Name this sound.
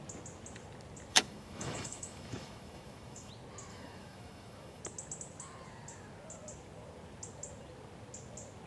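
birds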